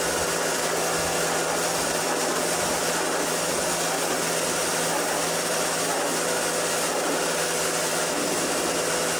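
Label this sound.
pressure washer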